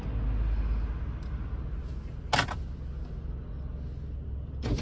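A car passing close by on the street, its low engine and tyre rumble strongest in the first second or so and then fading away. A single sharp click comes about two and a half seconds in.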